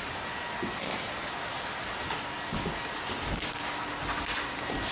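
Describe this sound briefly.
Kittens scrambling and playing on magazines and a wooden floor: scattered light taps and knocks.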